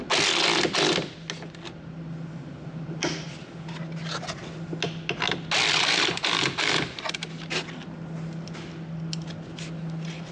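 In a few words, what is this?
cordless ratchet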